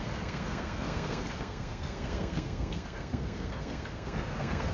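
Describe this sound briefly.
Typhoon wind and heavy rain: a loud, steady rush of gusting wind and driving rain, with the wind buffeting the microphone.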